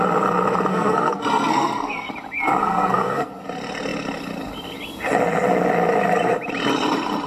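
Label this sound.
tiger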